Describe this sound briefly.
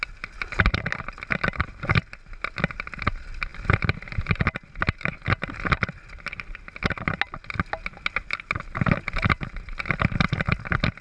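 Mountain bike riding down a rough dirt trail.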